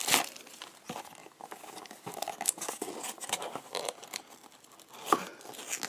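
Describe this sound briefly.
A cardboard Funko Mystery Minis blind box being torn open by hand, with many small crackles and clicks.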